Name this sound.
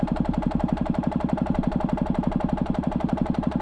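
stationary engine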